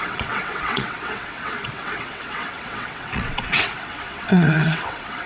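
Apple Pencil tip tapping and sliding on the iPad's glass screen: a few light taps. About four and a half seconds in comes a short hum from a voice, the loudest sound here.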